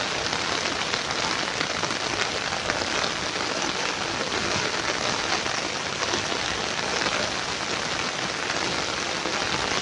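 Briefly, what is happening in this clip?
Steady rain falling, an even wash of drops that keeps on without a break.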